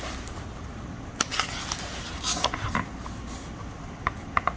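A picture book's page being turned by hand: a faint paper rustle with several soft clicks and taps.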